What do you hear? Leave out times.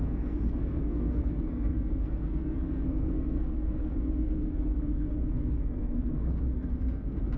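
Steady low rumble of tyre and engine noise inside a moving car's cabin, with a faint hum that drifts slightly in pitch.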